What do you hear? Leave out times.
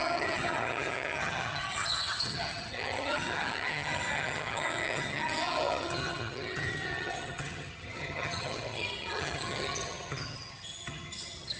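Basketball dribbling and bouncing on a hardwood gym floor, with short knocks throughout, under indistinct overlapping voices of players and spectators echoing in a large gym.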